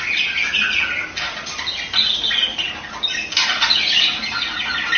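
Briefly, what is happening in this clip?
Budgerigars chattering.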